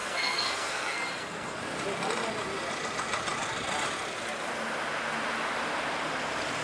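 A vehicle's reversing beeper sounds three short high beeps, about two a second, stopping about a second in. Steady road noise of vehicles follows, with indistinct voices mixed in.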